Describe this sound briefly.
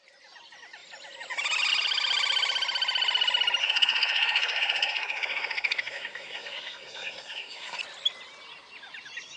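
Little grebe calling in rapid trills.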